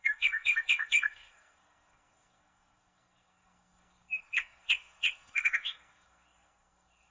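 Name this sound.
bird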